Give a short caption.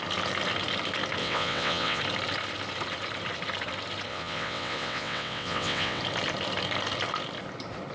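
Battered chicken wings frying in hot oil in an electric deep fryer.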